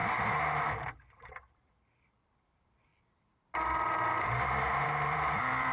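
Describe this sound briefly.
RC boat's motor running loudly in throttle bursts, heard from a camera mounted on the hull.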